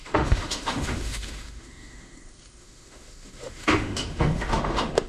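Metal clanks and clinks of steel cattle-handling gear, with footsteps, in two bursts: one at the start and a louder one about four seconds in.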